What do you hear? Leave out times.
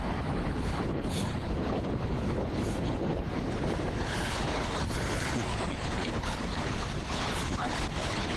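Steady city street noise: traffic sound with wind rumbling on the microphone.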